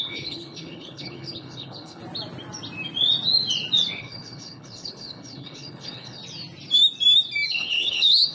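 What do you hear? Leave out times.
Oriental magpie-robin singing.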